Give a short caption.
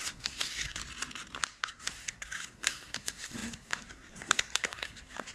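Origami paper being folded and creased by hand, crinkling and rustling with many short crackles as the folds are pressed down.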